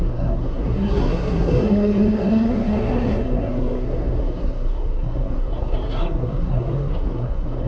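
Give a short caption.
A car driving at speed, with a heavy steady rumble of road and wind noise.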